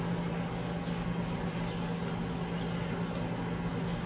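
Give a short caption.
Room tone: a steady hiss with a constant low hum underneath.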